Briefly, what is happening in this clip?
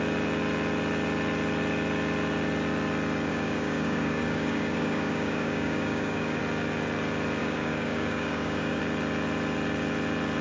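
Paramotor engine and propeller running steadily under power in flight.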